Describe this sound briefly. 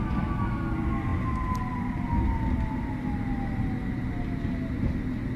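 London Underground S8 Stock train's traction motors whining down in pitch as the train brakes into a station, over a steady rumble.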